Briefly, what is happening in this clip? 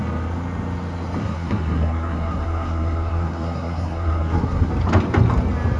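Diesel engine of a 1987 Komatsu PC200-3 excavator running steadily while it digs.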